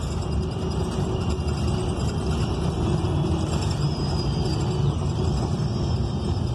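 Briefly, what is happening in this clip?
Interior ride noise of a 2019 ENC Axess transit bus with its Cummins Westport L9N natural-gas engine and Voith D864.6 automatic transmission: a steady low rumble of engine and road, with faint shifting drivetrain tones and light rattles and clicks from the cabin. The air conditioning is off, so no fan noise is mixed in.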